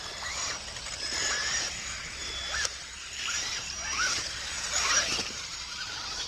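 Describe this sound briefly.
Scale RC crawler trucks driving through mud and puddles: small electric motors running, with splashing as they push through the water, and people talking in the background.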